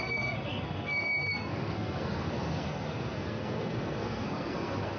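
Steady city street traffic noise, with two short high-pitched squeals in the first two seconds, each lasting about half a second.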